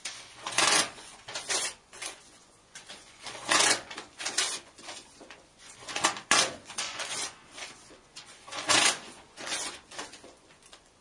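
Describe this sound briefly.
Paper tearing: pages ripped one by one from a book and torn in half.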